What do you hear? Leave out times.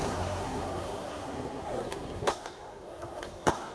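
Skateboard wheels rolling on concrete, with several sharp clacks of the board striking ledges and the ground.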